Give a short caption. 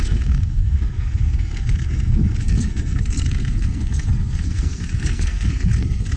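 Mountain bike descending a rocky, gravelly trail: wind rumbling on the helmet camera's microphone, with tyres crunching over loose stones and the bike rattling in quick, irregular clicks.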